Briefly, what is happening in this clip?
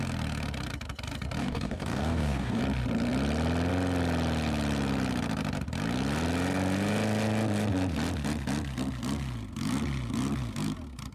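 Bertone Stratos Zero's four-cylinder V4 engine running at idle through its twin exhausts.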